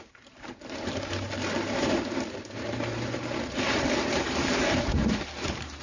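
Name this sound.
plastic bag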